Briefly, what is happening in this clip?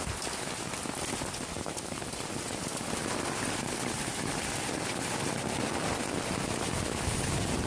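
Heavy rain pouring onto a waterlogged, muddy yard: a steady, dense hiss peppered with many close drop impacts.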